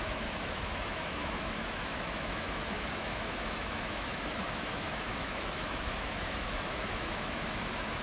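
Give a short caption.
Water cascading over the tiers of a rock-garden waterfall and splashing into a pond: a steady, even rush of falling water.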